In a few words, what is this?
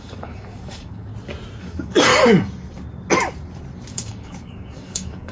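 cough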